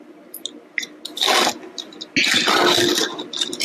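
Light handling noise of a small die-cast toy car being turned in the hands and set down on a table: a few small clicks and two short rustling scrapes, the longer one about two and a half seconds in.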